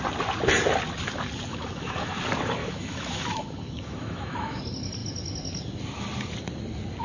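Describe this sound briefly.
Wet mud splashing and squelching in irregular bursts as a baby elephant is worked in a mud pool, with short high chirps and a few brief trills in the background.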